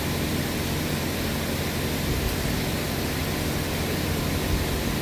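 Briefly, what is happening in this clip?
Steady workshop background noise: an even, unbroken hiss with a low hum underneath and no distinct knocks or clatter.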